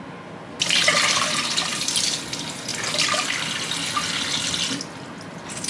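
Kitchen tap running into the sink while a cloth is rinsed under the stream. The water comes on suddenly about a second in and stops about a second before the end, followed by a brief splash.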